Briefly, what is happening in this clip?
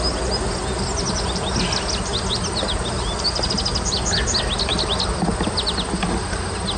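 Honeybees humming faintly around an open hive, with a few light knocks of wooden frames being handled.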